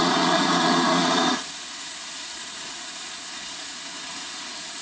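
Steam locomotive hissing steam in a steady, loud rush that drops abruptly about one and a half seconds in to a quieter, continuing hiss.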